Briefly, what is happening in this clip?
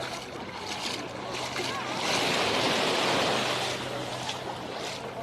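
Small waves lapping and washing up onto a sandy beach.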